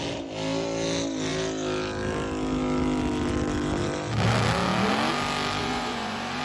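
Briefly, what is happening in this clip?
Engines of burnout cars and trucks held at high revs while their rear tyres spin and smoke, the revs swelling and dropping.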